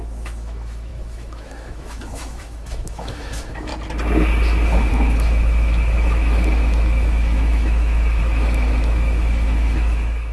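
Air rushing into an open RV bathroom faucet as the water lines drain out the open low-point drains: a steady hiss that starts about four seconds in and stops near the end. Before it, a few clicks and handling knocks.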